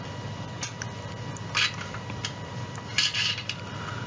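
Small metallic clicks and a brief scrape as a metal tool nudges the dial pointer of a Philips 206A valve radio along its dial glass. Under them is a faint steady high tone from the radio receiving the signal generator's test signal.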